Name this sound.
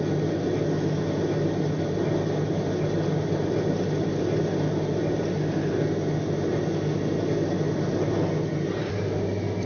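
potter's wheel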